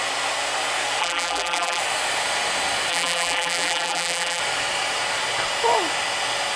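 Handheld hair dryer running steadily, a loud even rush of air with a faint motor whine. About five and a half seconds in, a brief sound falling in pitch rises above it.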